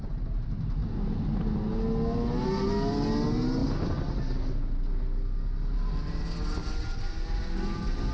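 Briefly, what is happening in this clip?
Ford Fiesta ST's turbocharged 1.6-litre four-cylinder, heard from inside the cabin on track, revving hard under acceleration.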